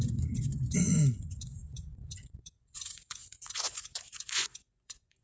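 Road noise inside a moving car, with a brief falling tone about a second in, then the rumble drops away to scattered crackles and rustles. The sound cuts out completely near the end.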